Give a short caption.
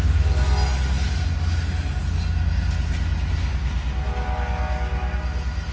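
Amtrak California F59PHI diesel locomotive and its train rumbling past close by, the rumble fading steadily as the train moves away. A train horn sounds several times in the distance.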